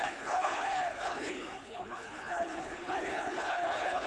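A crowd of marchers shouting protest slogans together, many voices overlapping.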